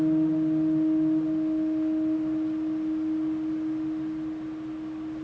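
Saxophone quartet holding a long chord. The lower notes drop out about one and a half and two and a half seconds in, leaving one held note that fades away near the end.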